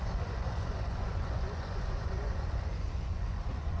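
Massey Ferguson 165 tractor's Perkins 3.5-litre four-cylinder petrol engine running steadily at idle.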